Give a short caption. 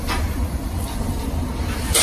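Aluminium foil crinkling and crackling in irregular bursts, with light knocks, as fish are handled on a foil-lined oven tray.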